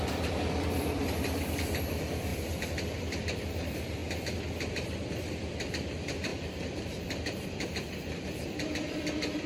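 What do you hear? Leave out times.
Diesel-electric passenger train passing and drawing away.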